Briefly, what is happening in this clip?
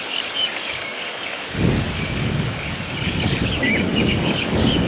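Outdoor ambience of small songbirds chirping and singing over a steady high hiss of insects.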